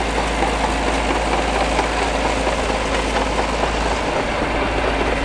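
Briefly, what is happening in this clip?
Caterpillar D6D crawler's 10.5-litre 3306T six-cylinder turbo-diesel running steadily under load, pulling a trailed five-leg subsoiler through stubble.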